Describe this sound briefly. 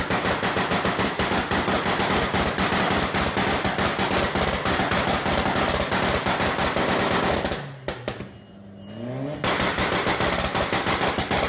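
Car engine revved hard and held at high revs in long bursts, its exhaust firing a rapid, continuous crackle of bangs like machine-gun fire.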